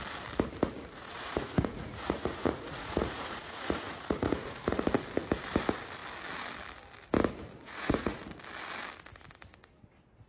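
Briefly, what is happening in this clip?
Fireworks display, with aerial shells bursting in rapid succession.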